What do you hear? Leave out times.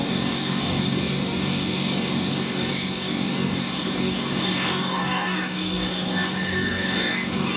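Esse-Effe sliding-table panel saw ripping a paulownia log slab lengthwise with its circular blade.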